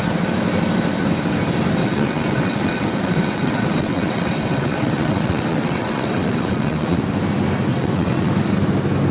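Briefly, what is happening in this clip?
Perkins diesel engine of an FG Wilson generator set running steadily: a loud, even mechanical drone.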